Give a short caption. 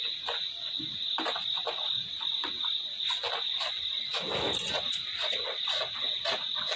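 Insects chirring as a steady high-pitched drone.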